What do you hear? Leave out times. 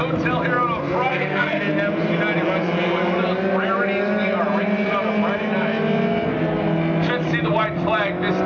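Focus midget race cars, their Ford Focus four-cylinder engines running hard around an oval, with several heard at once.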